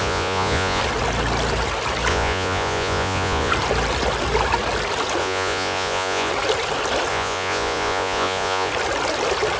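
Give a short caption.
Shallow river water flowing steadily over and between riverstones of a low stone weir, a continuous rushing trickle with small splashes.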